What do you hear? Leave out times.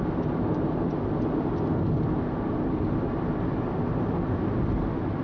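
Steady in-cabin road noise of a car cruising at about 60 mph on a motorway: tyre roar and engine hum.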